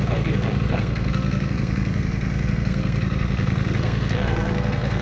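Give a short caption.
Sport motorcycle engines running at idle, a steady low drone throughout.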